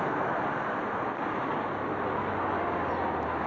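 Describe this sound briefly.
Busy street ambience: steady traffic noise with background voices of people nearby.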